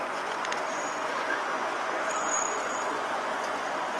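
Steady city street traffic noise, an even hum with no distinct events and a few faint clicks near the start.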